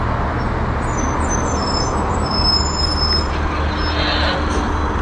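City bus running, a steady low engine rumble mixed with road traffic noise.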